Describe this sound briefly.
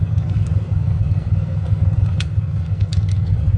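Steady low rumble of an idling engine, with sharp metallic clicks and knocks of tools being worked on a motorbike's front wheel.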